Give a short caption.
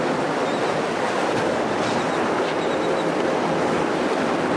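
Surf and choppy water washing at an ocean inlet, with wind buffeting the microphone. Under it a boat's outboard engine drones faintly as boats run past at speed.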